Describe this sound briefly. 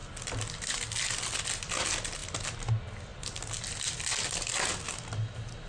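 Foil trading-card pack wrapper crinkling and tearing as it is opened.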